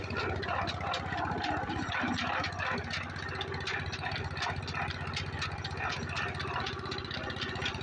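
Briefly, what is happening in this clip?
Stationary engine running steadily, driving a water pump through a flat belt and a geared iron wheel, with a rapid, even knocking beat and water gushing.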